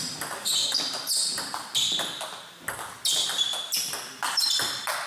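Table tennis rally: the ball clicking sharply off the bats and bouncing on the table in quick alternation, a dozen or more hits at about two to three a second, each with a short hall echo.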